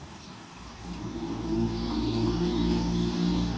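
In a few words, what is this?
cat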